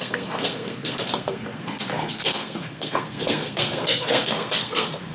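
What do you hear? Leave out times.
A Bernese mountain dog puppy and a yellow Labrador playing: claws clicking and scrabbling on a hardwood floor in quick bursts.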